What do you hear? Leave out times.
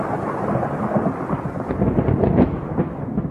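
Thunder with rain.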